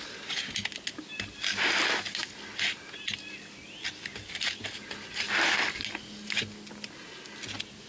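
Flathead screwdriver prying an old axle seal out of a steel wheel hub, the seal lip being walked out a little at a time. There are scattered sharp metal clicks, roughly one a second, with a few short scrapes between them.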